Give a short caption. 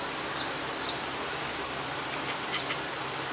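Hot oil in a kadhai sizzling steadily as pumpkin vade deep-fry, with scattered small pops and crackles.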